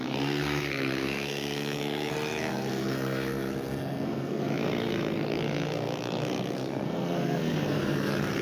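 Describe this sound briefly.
Several small motorcycles and scooters passing through a tight bend one after another, their engines revving up and down in pitch as each rider brakes and accelerates, with several engines overlapping.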